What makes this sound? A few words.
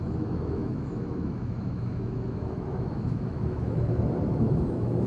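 wind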